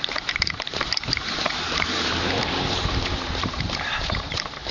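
A runner's footsteps on wet asphalt, then a vehicle passing on the wet road, its tyre hiss and engine hum swelling to a peak about halfway through and fading away.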